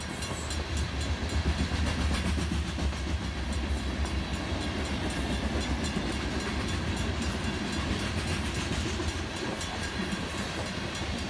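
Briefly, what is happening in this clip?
A freight train of covered grain hopper cars rolling past at a grade crossing, its wheels rumbling and clacking over the rail joints. Over it, the crossing's Federal Signal mechanical bell rings steadily while the gates are down.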